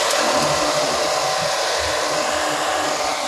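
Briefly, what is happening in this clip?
Cummins 250 kVA diesel generator set running steadily.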